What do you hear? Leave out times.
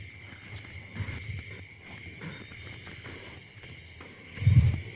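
Crickets chirring steadily at night in a continuous high trill.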